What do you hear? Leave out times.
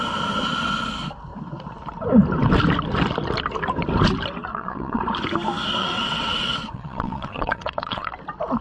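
Scuba diver breathing through a regulator underwater.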